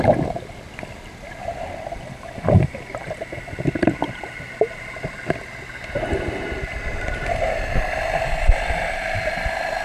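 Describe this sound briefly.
Muffled underwater sound from a camera held by a snorkeler.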